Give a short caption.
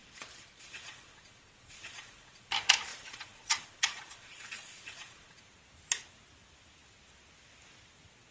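A kitten batting a plastic ballpoint pen across the floor: scattered light clicks and clatters.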